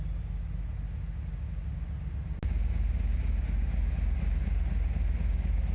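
Steady low rumble on the open deck of the moving car ferry KMP Mandalika: its engines and wake mixed with wind on the microphone. The rumble jumps suddenly louder about two seconds in.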